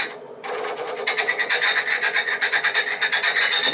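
A high-speed steel bit taking light cuts on a threaded brass plumbing fitting spinning on a lathe at about 600 RPM, cutting the threads down for a ferrule. It makes a rapid rasping chatter, briefly dropping off about half a second in before running on.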